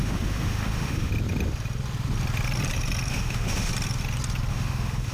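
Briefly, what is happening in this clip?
Motorcycle-drawn tuk tuk (remork) riding over a bumpy dirt road, heard from the passenger carriage: the motorbike engine runs steadily under the jolting and rattling of the carriage over the bumps.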